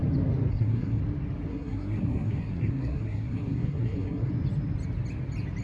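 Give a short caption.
Outdoor ambience of a city park: a steady low rumble.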